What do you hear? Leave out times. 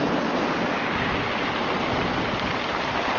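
Sea waves surging and washing up a stony bank.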